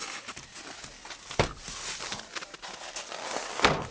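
Rustling handling noise with two dull thumps, one about one and a half seconds in and a louder-sounding one near the end.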